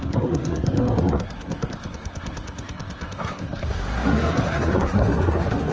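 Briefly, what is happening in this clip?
John Deere 310 backhoe's diesel engine running while the backhoe arm is worked.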